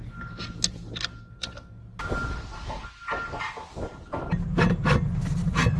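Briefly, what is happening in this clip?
Stainless steel jet pump impeller being worked onto its shaft inside the metal pump housing.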